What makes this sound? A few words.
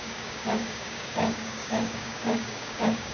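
steam locomotive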